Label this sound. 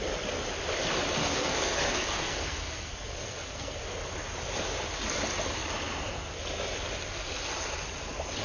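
waves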